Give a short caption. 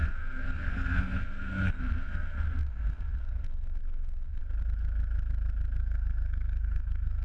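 Nissan Terrano's TD27 2.7-litre turbo-diesel driving hard as the car slides on clay, heard through a side-mounted camera housing with heavy wind rumble.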